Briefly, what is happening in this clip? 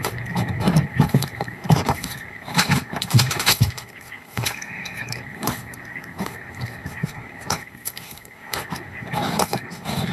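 Irregular small clicks and taps from hand leatherworking: tools and leather being handled and worked.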